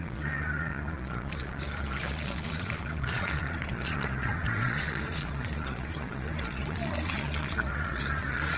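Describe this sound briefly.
A swarm of pond fish splashing and churning at the water surface as they feed on thrown food, over a steady low rumble. Faint voices come and go.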